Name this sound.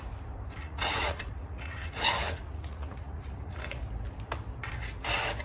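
chainsaw file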